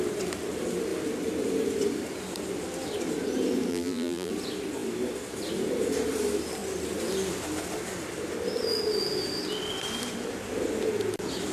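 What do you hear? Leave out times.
Buchón Jiennense pouter pigeons cooing, many birds at once in a continuous, low, overlapping warble.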